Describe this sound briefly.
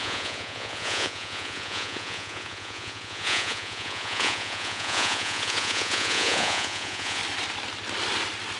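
Dry fallen leaves crunching and rustling in irregular surges, with sharp cracks of twigs, as a shot buck is moved through the leaf litter on foot. A steady low hum runs underneath.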